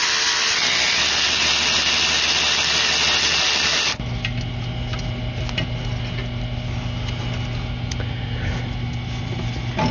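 Cordless power ratchet running for about four seconds, spinning out a bolt that holds the hydrocarbon doser: a steady high motor whine that cuts off suddenly. After it, faint clicks of metal parts being handled over a low steady hum.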